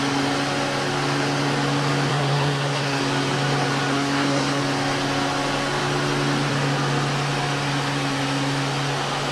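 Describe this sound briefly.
Vintage Hoover Caddy upright vacuum cleaner running on carpet: a steady motor hum with rushing suction noise, the hum dipping briefly a couple of times as the vacuum is pushed and pulled across the floor.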